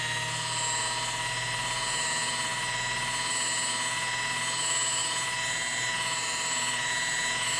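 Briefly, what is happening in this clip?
Electric power tool motor running at a steady high-pitched whine, its pitch dipping a little just after it starts.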